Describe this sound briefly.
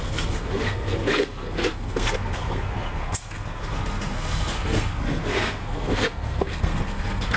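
Close-miked crunching of freezer frost and ice being bitten and chewed.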